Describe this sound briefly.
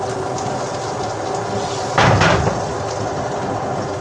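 Pancakes sizzling in a frying pan, with a few sharp knocks and scrapes of a spatula against the pan.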